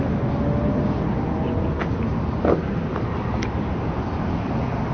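Steady low rumble of street traffic, with a few faint clicks in the middle.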